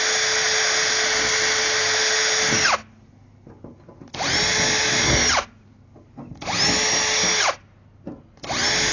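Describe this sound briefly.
Cordless drill boring 2.5 mm pilot holes into a ute canopy door.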